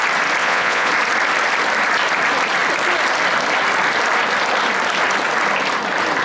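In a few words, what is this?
applause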